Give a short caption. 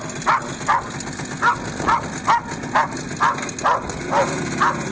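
IZh motorcycle's two-stroke engine running just after starting, its revs rising and falling.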